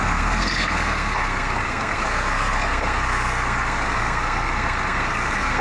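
Diesel tractor engine running steadily under load as its front loader lifts and tips a bucket of soil, with a few faint knocks in the first half.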